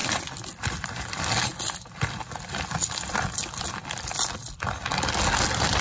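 A tangled handful of costume jewelry being pulled apart and sorted by hand: small metal pieces clink and rustle against each other in many quick irregular clicks.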